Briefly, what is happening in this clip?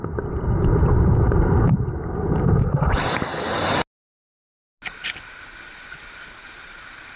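Water sloshing and gurgling close around an action camera held underwater while a trout is held in the current for release, beginning with a loud rush of water and broken by irregular splashes. After a short silence, a small mountain stream runs steadily.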